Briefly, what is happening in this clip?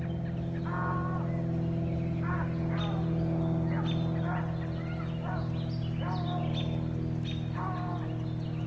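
A pack of coyotes howling and yipping.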